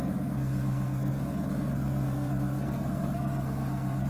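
Car engine idling steadily at an unchanging pitch, with no revving.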